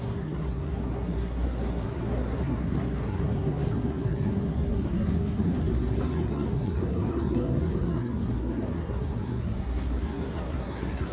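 A running engine gives a steady low rumble with a faint hum in it, unchanging throughout.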